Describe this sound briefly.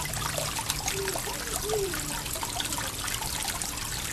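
A small woodland creek flowing over rocks: an even, steady water sound throughout.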